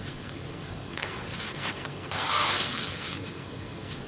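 Hand-sewing through denim with a needle and thread: a small tick as the needle goes through the fabric about a second in, then a longer hiss as the thread is drawn through the denim about two and a half seconds in. A faint, thin high tone comes and goes near the start and end.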